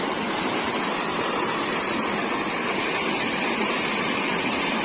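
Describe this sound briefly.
Waterfall water splashing onto rock and into a pool, a steady rush.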